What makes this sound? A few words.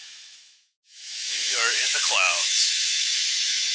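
cockpit intercom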